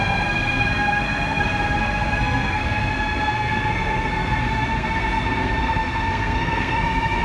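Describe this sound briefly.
Chinese high-speed electric train accelerating past a station platform: its traction motors whine over a low rumble from the wheels.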